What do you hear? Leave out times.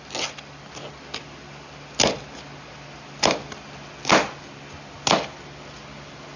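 A broad-bladed kitchen knife chops a tomato on a plastic cutting board: sharp knocks of the blade striking the board.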